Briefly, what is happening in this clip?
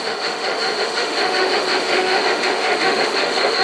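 Model steam train rolling past, its wheels making a quick, even clicking on the track.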